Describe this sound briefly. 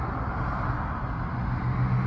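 Road traffic.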